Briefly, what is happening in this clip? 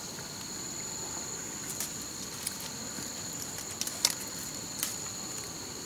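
Forest insects chirring in a steady high two-pitched drone, with scattered light clicks and rustles of plants being handled.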